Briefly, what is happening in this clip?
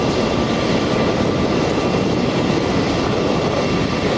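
UH-60 Black Hawk helicopter running, a steady turbine whine over the rotor and engine noise.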